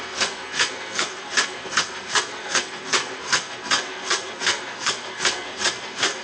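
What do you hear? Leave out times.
Class 2 free piston engine running on compressed air.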